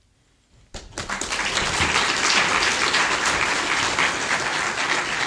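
An audience applauding. The clapping starts about half a second in after a brief hush, then stays full and steady.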